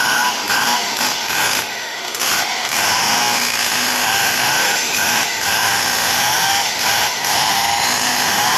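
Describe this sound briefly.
Stihl 070 two-stroke chainsaw ripping lengthwise through a jackfruit log.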